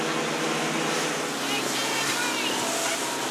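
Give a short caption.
Motorboat engine running under way, with water rushing and splashing against the hull.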